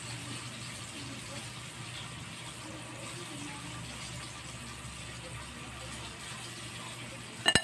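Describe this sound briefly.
Breaded fish pieces deep-frying in hot oil in a wok: a steady sizzling hiss.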